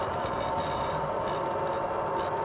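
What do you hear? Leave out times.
Edgwick metal lathe running steadily through its gear train, a constant mechanical hum with two steady tones, while turning a long lead screw.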